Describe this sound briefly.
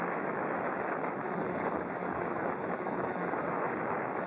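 GAUI QuadFlyer 330X quadcopter's electric motors and propellers buzzing steadily in flight, heard from on board, with wind on the microphone.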